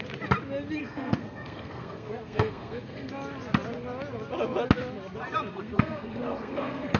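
A volleyball being struck back and forth in a rally: about seven sharp smacks roughly a second apart, the loudest about four and a half seconds in, over crowd voices.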